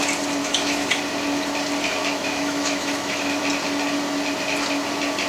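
Steady low machine hum with a faint hiss, as of an appliance motor running in a small room, with a few faint clicks about half a second in.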